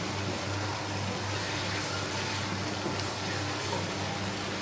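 Onion-tomato masala thinned with chicken stock sizzling and bubbling steadily in a wok over a medium flame, with a wooden spatula stirring through it and a few faint scrapes. A steady low hum runs underneath.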